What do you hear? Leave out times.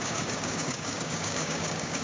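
Old International Harvester farm tractor engines idling steadily at low speed, waiting to hook to the pulling sled.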